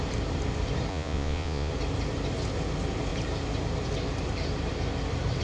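Steady low background rumble with faint, scattered light ticks.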